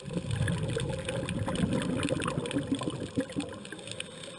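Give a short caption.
Scuba diver's exhaled bubbles rushing from the regulator, heard underwater.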